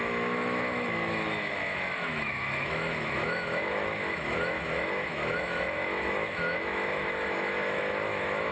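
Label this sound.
race car engine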